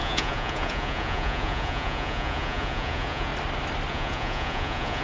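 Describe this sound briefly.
Engine of a large vehicle idling with a steady low hum, with a couple of faint short chirps and clicks over it.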